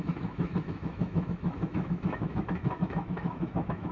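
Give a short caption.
Great Western steam locomotive hauling a passenger train.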